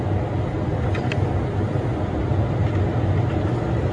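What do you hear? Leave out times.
Steady low mechanical drone, with a few faint light clicks.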